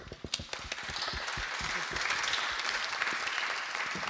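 Audience applauding: a few scattered claps at first that thicken into steady applause about a second in.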